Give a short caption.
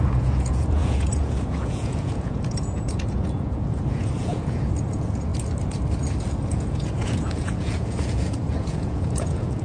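Dogs moving about on straw and stone paving.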